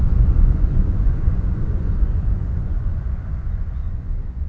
Rogerville, France - The trucks road
Walking to the Normandie bridge, we had to walk along this road. This is an enormous road intended for trucks. There's one car for twenty trucks. Recording of this 'mad road' !
21 July 2016, ~08:00